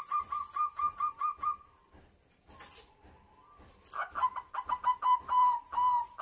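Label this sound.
zebra dove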